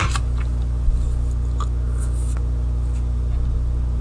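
A few light clicks and taps: a sharp one just after the start, another about a second in, then fainter ticks, over a steady low hum.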